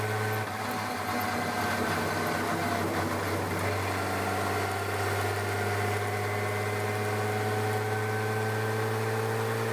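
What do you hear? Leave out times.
Tojeiro Jaguar's Jaguar straight-six racing engine running hard under load, heard from inside the open cockpit, its note slowly climbing in pitch.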